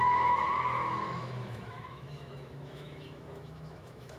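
A car at close range: a loud, steady high-pitched squeal that fades out about two seconds in, over a low engine rumble.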